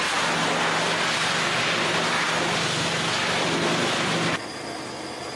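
Steady hiss of plant machinery over a low hum, cutting off suddenly about four and a half seconds in and leaving a quieter hum.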